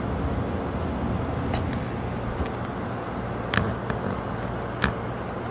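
Steady outdoor rumble of gusty wind and street traffic noise ahead of a thunderstorm, with a handful of short, sharp clicks scattered through it.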